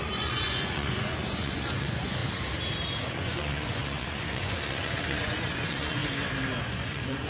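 Steady street noise of motor traffic with indistinct voices of people talking.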